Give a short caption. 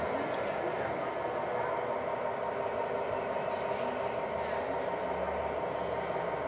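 Radio-controlled Caterpillar 980F scale wheel loader running steadily as it lifts a full bucket of pellets and tips it into a model haul truck: a steady hum of several tones with a few light rattles. Voices chatter in the background.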